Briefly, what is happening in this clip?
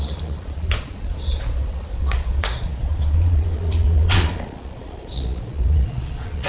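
Scattered light clicks and taps of a metal teaspoon and a plastic fertilizer tub being handled while granular organic fertilizer is spooned onto potted orchids, over a low steady rumble.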